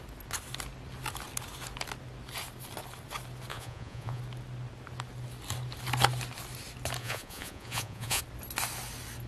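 Paper and card rustling and crinkling as hands handle and thread a small handmade paper notebook, with a series of short irregular clicks and taps and a sharper one about six seconds in. A low steady hum runs underneath.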